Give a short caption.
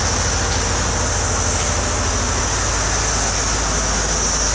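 Insects chirring steadily at a high pitch, over a low steady hum.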